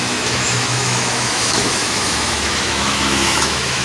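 A vehicle engine idling steadily, with a single sharp click about two seconds in.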